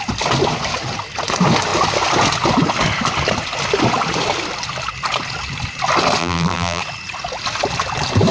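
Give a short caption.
Water splashing and sloshing in irregular bursts as fish thrash inside a net being gathered by hand in shallow water. A faint steady high tone runs underneath.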